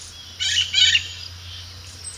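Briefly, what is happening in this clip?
Mixed wild birdsong: several birds chirping, trilling and calling at once.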